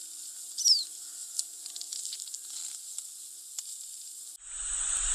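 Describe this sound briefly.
A few short, high bird calls from a wagtail.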